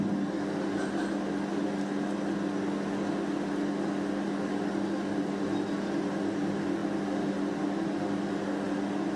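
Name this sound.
motor hum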